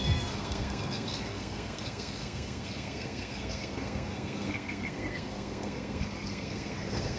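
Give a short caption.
Outdoor ambience: birds chirping now and then over a steady low hum. A low rumble.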